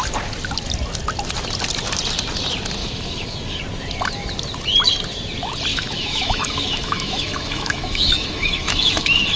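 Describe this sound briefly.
Water splashing, sloshing and trickling as bamboo fish traps are worked and lifted out of shallow water.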